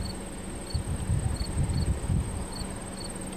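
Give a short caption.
Crickets and other insects: a steady high-pitched trill.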